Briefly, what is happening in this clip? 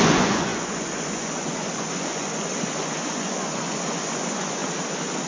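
Steady rushing of a fast-flowing river.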